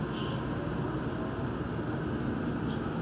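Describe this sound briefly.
Daegu Metro Line 3 rubber-tyred straddle-beam monorail car, heard from inside, pulling out of a station. Steady running noise from the tyres and drive.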